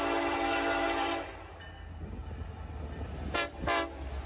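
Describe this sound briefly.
Norfolk Southern diesel freight locomotive's air horn sounding a crossing warning.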